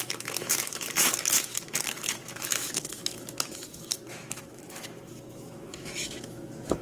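Thin plastic snack bag crinkling as it is handled and shaken to tip bite-size daifuku onto a plate. The crackling is dense for about five seconds, then thins out, and there is a single sharp click near the end.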